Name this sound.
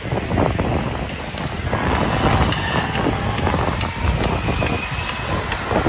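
electric scooter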